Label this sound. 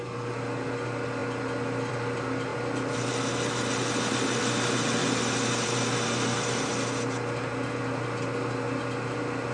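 machine tool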